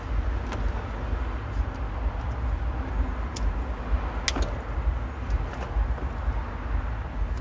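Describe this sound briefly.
A steady low rumble with a few light clicks and knocks scattered through it, from work on the car's interior while amplifier wiring is pulled through.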